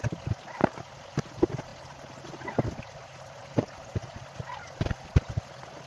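Plastic opening pick prying the plastic back cover off a Samsung Galaxy A12: a string of small, irregular clicks and taps as the cover is unclipped around its edge.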